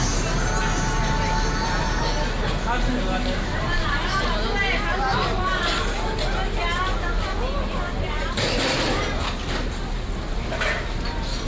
廟東夜市, Fengyuan Dist., Taichung City - food court
food court, Alleyways
Taichung City, Taiwan, 22 January 2017